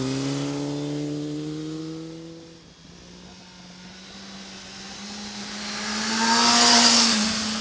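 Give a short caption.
Motorcycle engine passing close through a slalom.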